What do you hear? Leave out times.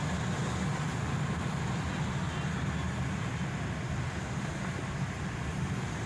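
Car driving on a wet road, heard from inside the cabin: a steady low drone of engine and road noise with the hiss of tyres on wet tarmac.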